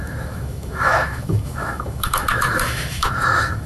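Ratchet of a click-type torque wrench clicking as a mower blade bolt is tightened, in a quick run of light clicks about halfway through and a few more near the end.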